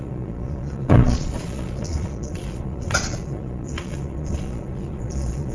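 Hand rubbing and pressing a crumbly flour mixture in a stainless steel bowl, with a sharp knock about a second in and a lighter one about two seconds later.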